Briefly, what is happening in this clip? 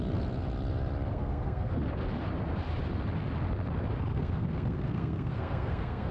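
Yamaha R15 V3's 155 cc single-cylinder engine heard from the rider's seat under heavy wind rush. The engine note falls as the bike slows from high speed and changes down.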